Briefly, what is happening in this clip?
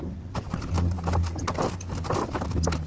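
Clay roof tiles knocking and clinking together and old rusted sheet-metal valley flashing rattling and scraping as they are lifted and pulled out by hand: irregular knocks and clatters over a low hum.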